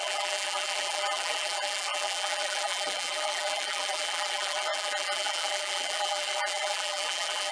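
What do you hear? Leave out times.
Homemade lathe running under power while a single-point tool cuts a 7/8-inch mild steel bar: a steady machining sound, several held tones over a continuous scraping hiss.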